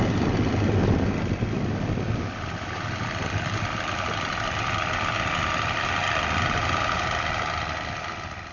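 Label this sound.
engine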